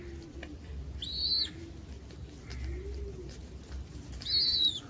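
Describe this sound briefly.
A squab (young pigeon) giving short, high-pitched begging squeaks while it is syringe-fed.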